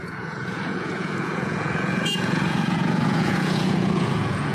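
A motor vehicle passing on the road: engine and tyre noise swell to a peak about three to four seconds in, then ease off a little. A brief click comes about two seconds in.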